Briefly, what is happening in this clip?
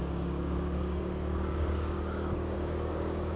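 Vehicle engine running steadily at road speed with road noise.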